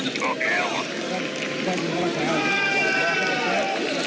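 Stadium crowd and young players shouting and cheering: many overlapping voices with high-pitched calls, the celebration after a penalty-shootout win.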